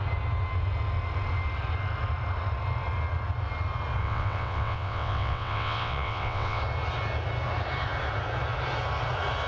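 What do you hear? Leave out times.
Boeing 737-800's twin CFM56-7B turbofan engines at takeoff thrust: a steady deep rumble with a whining fan tone.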